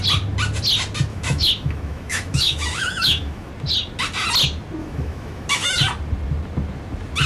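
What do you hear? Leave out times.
Hand-raised young sparrow calling repeatedly.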